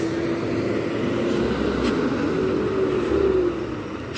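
Heavy loaded cargo truck's diesel engine running as it passes close by: a steady drone that swells to its loudest about three and a half seconds in, then eases off.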